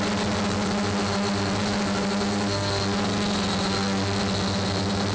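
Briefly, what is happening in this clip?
Motor of the small low-flying aircraft carrying the camera, heard from on board: a loud, steady drone whose pitch wavers and shifts a little now and then, over a rush of air noise.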